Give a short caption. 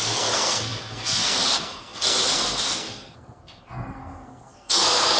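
Gravity-feed spray gun hissing as it sprays varnish onto a wooden boat's deck, in bursts as the trigger is pulled and released.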